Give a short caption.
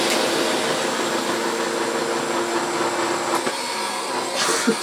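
Sebo Airbelt C3 cylinder vacuum cleaner running steadily on low power while its powerhead is pushed over a deep-pile carpet.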